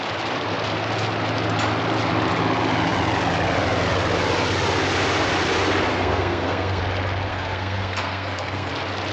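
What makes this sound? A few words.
rushing noise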